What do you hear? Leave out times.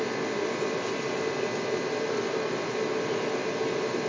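A steady mechanical hum runs throughout.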